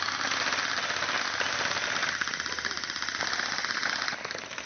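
Electric gel ball blasters firing on full auto: a continuous, rapid, even rattle that eases off near the end.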